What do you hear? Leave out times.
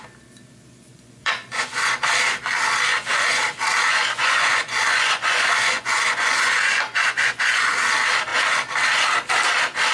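Diamond paddle hone scraping back and forth along the steel blade of a guillotine paper cutter in quick, even strokes, sharpening the edge by hand.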